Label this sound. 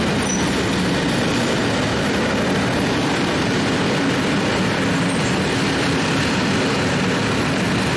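freight train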